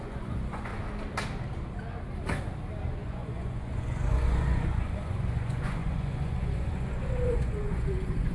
Zhōngzhèng Rd, Ruifang District, New Taipei City - Vegetable market